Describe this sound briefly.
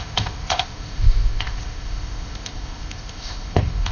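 Computer keyboard keys and clicks tapped irregularly, with a few dull thumps.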